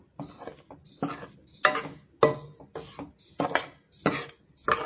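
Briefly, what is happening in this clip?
Steel spoon scraping and knocking against a kadhai while ground coriander is stirred and dry-roasted on a low flame.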